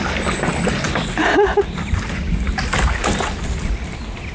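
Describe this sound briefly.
Ducks splashing and sloshing water in a small plastic pool.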